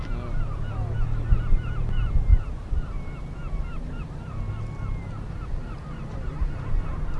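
Birds calling in rapid series of short hooked notes, about five a second, with a few longer drawn-out calls among them, over a low rumble.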